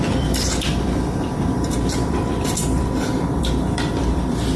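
Ramen noodles being slurped and chewed: several short slurps and mouth smacks, over a low steady room hum.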